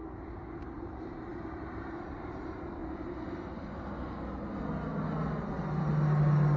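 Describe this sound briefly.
Twin-engine turboprop aircraft on approach, passing low overhead.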